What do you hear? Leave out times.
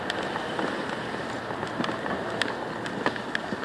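City street ambience recorded on a handheld camera while walking: a steady rush of traffic noise with irregular crackling clicks.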